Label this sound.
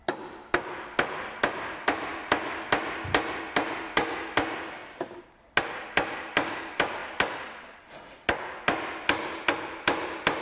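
hammer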